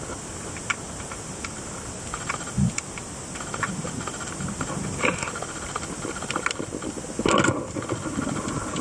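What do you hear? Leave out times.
Underwater ambience picked up by a camera in its housing.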